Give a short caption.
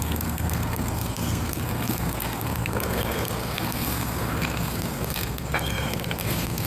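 Small fire of dry leaves and twigs crackling.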